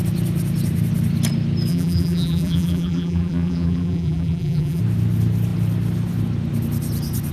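Lawn mower engine running steadily at a distance, a low, even drone, with a few short bird chirps about one and a half seconds in.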